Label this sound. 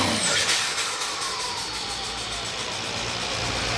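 diesel truck engine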